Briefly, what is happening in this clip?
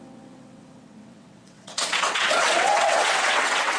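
The last chord of a stage keyboard fading out.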